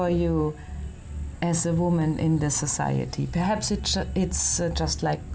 Binga Craft Centre, Binga, Zimbabwe - Barbara Mudimba - I'm a producer...
We are together with Barbara Mudimba and the sales assistant, Viola Mwembe at the Craft Centre in Binga. Viola translates from the ChiTonga. Barbara is a woman from Kariangwe, a village in the Binga district. She started weaving baskets as a means of survival, providing for herself and her family. Here, she tells us about what it means to her being a creative producer.
Barbara used to belong to a club of women basket-weavers in Kariangwe.